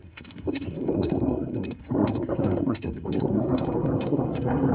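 Hand-operated geared winch hauling in wire rope to tension a transmission-line conductor, its ratchet pawl clicking about three times a second over a steady rough grinding noise.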